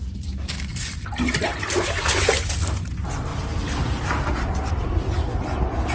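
Footsteps crunching on gravel, then water poured from a jug trickling onto a raised garden bed, over a steady low hum.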